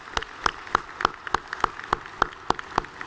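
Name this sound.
applause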